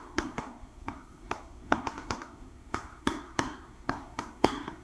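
Chalk tapping and scraping on a blackboard while a small circle and lines are drawn: an irregular run of sharp clicks, about four a second.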